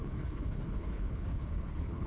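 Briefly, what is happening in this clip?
Steady wind and road rumble while riding a Husqvarna Svartpilen 401 motorcycle at an even cruise, with its 399cc single-cylinder engine running underneath, unchanging throughout.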